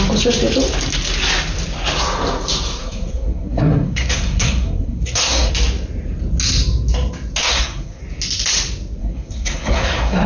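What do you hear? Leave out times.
Handling noises of party decorations being put up: scattered clicks, taps and rustles throughout, with some faint muttering.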